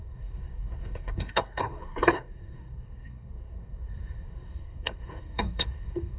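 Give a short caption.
Scattered, irregular metal clicks and clinks of a pipe wrench on a boat propeller's shaft nut as the nut is loosened.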